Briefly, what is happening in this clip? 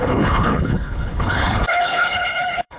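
Wind and tyre rumble of a mountain bike descending a dirt trail, heard through the rider's camera.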